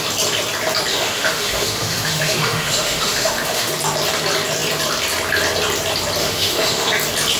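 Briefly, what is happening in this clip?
Water trickling and splashing steadily into a small pool, full of quick drips and little splashes, over a faint steady hum.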